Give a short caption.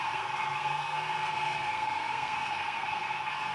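HO scale model coal train rolling past.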